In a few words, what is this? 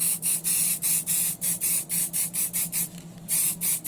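spray can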